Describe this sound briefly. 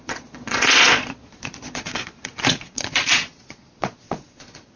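Irregular clicks and knocks of small hard plastic toy pieces as a Chubby Puppies toy carrier bag full of accessories is handled and set down on a table.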